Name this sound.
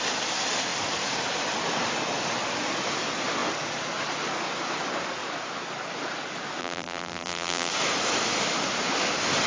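wind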